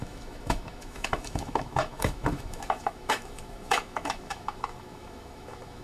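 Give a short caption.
Irregular plastic clicks and knocks from handling the white plastic casing of a nebulizer compressor as it is worked on by hand, with a few sharper snaps among lighter taps.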